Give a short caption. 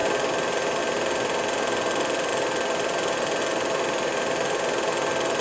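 Steady machine hum with hiss and a few held tones, unchanging throughout, with no separate events.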